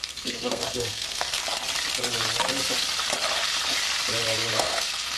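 Tempering of dried red chillies, garlic, curry leaves and lentils sizzling in hot oil in a metal kadai, stirred with a spoon. The sizzle grows louder about one and a half seconds in.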